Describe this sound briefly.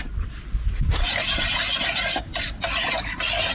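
Water poured into a small camping cook pot and stirred with a metal spoon, the spoon clicking against the pot as lemon water is mixed.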